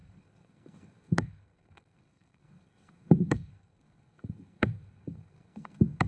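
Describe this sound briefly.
Axe chopping into wood.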